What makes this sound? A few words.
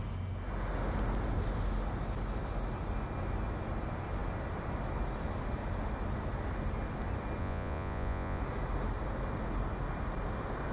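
truck engine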